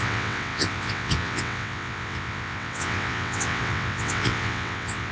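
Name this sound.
computer mouse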